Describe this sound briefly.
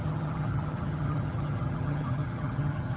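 Engine and propeller of a small single-engine airplane in cruise, heard inside the cabin: a loud, steady drone whose pitch holds constant.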